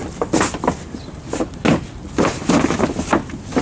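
A reinforced polyethylene pond liner (BTL PPL-24) crinkling and rustling in irregular bursts as it is pushed and smoothed down by hand, with one sharper rustle about two seconds in.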